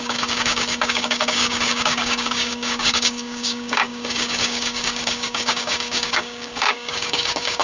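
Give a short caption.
A paintbrush's bristles stroking back and forth over a wet painted six-panel door, in repeated swishing strokes with short pauses and a few sharp knocks, over a steady low hum.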